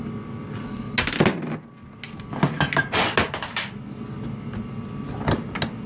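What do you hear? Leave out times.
Metal car parts, water pumps among them, being handled and set down on a workbench.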